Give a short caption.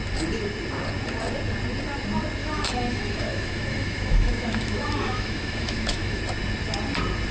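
Small metallic clicks and taps of a folding multi-tool's hex key and a steel brake cable being handled at a bicycle brake's cable-clamp bolt while the brake is adjusted. The clicks are scattered and irregular, over a steady low hum.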